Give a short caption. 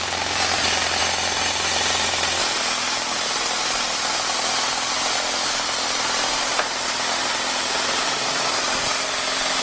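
Toyan four-stroke RC model engine on a Nerf flywheel blaster starting and running steadily at a fast, loud buzz.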